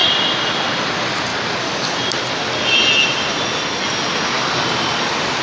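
Steady background roar of traffic and airport noise at a terminal curbside. Brief high-pitched squeals come near the start and again about three seconds in, and a sharp click sounds around two seconds in.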